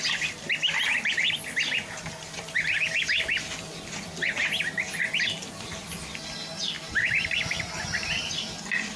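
Goslings and ducklings peeping: quick runs of high calls, one run after another about every second or so.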